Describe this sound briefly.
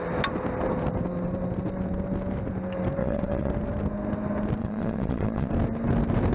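Mazda MX-5 engine pulling hard on track.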